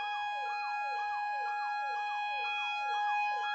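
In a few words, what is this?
alarm siren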